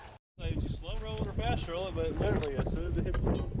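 Voices talking, not made out as words, over steady wind noise buffeting the microphone; the sound drops out completely for a moment about half a second in.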